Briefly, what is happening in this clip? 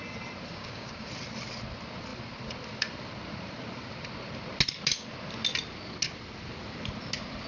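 Plastic domino tiles from a toy domino train set clicking and clattering against each other and a hard tabletop as they are handled.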